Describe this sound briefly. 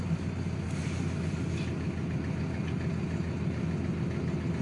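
MAZ city bus engine running steadily, heard from inside the passenger cabin.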